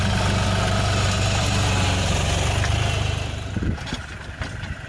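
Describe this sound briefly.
LS MT235 compact tractor's diesel engine running steadily under load as it pushes snow with a log plow on its loader.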